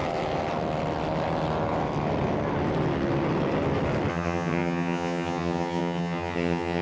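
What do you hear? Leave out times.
Several 150 cc racing kart engines running hard together, their pitches rising and falling as the karts accelerate, lift off and pass.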